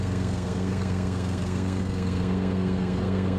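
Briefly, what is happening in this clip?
Briggs & Stratton Quantum 6.5 HP lawnmower engine running.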